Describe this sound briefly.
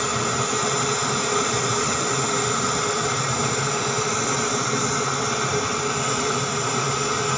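Gas torch burning with a steady hissing rush as it melts aluminium filler wire onto a refrigerator's freezer evaporator plate, patching a leak where the plate was punctured.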